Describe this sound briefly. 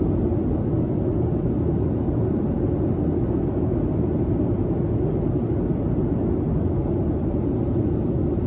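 Airliner cabin noise in flight: a loud, steady, deep rushing sound of the engines and the airflow.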